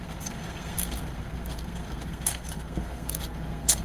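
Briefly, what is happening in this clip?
People eating khanom jeen rice noodles with chopsticks: slurping noodles, with scattered light clicks of chopsticks against ceramic bowls, over a steady low hum.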